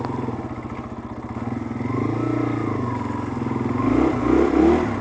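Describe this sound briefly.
Yamaha TW200's single-cylinder four-stroke engine running at low revs as the bike creeps through snow, its revs rising and falling briefly a few times. A few short scrapes and knocks come in between.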